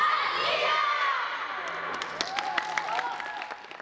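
A huddled women's futsal team shouting a cheer together in high voices, followed from about halfway through by a scatter of sharp claps as the shout dies away.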